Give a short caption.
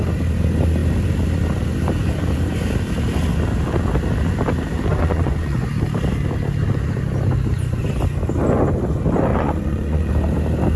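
Small motorcycle engine running while riding along city streets.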